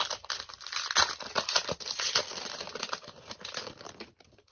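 Pokémon card booster pack wrapper being torn open and crinkled by hand: a dense crackling that dies away about four seconds in.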